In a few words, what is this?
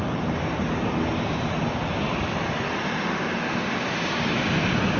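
jet engine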